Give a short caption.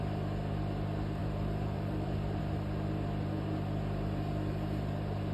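Steady low hum with a few constant low tones and a faint hiss, unchanging throughout, with no clicks or other events.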